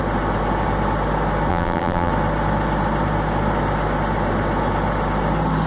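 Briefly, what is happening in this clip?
Diesel engine of a large farm machine running steadily under load, heard from the operator's seat, as it pulls a collapsed grain bin on a chain.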